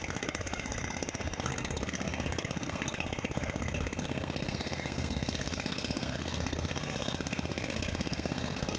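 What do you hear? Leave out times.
Steady, loud engine noise of motorised river boats and launches, mixed with a hubbub of voices.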